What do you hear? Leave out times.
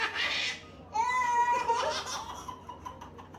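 A young girl laughing in loud, high-pitched shrieks.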